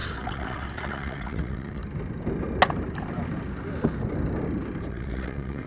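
Wind on the microphone and water moving against a small boat's hull, with one sharp knock a little under three seconds in.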